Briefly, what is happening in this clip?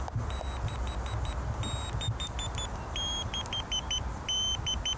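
Morse code beeps from the earphone of a radio direction-finding receiver: a hidden fox transmitter's signal as picked up by the receiver, in long and short high tones.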